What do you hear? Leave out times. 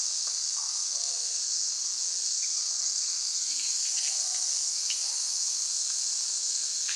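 Steady high-pitched chorus of insects in the woods.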